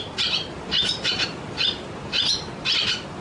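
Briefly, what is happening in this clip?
Barn swallow fledglings calling.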